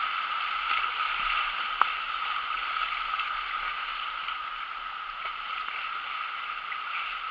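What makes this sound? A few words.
river rapids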